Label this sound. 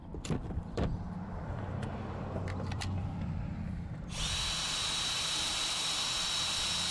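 impact gun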